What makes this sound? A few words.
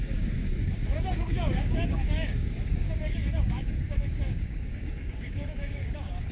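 voices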